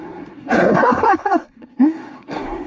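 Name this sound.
breathing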